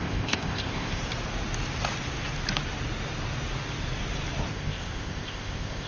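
Outdoor background: a steady low rumble with a few faint clicks scattered through it, and a thin high tone held briefly near the end.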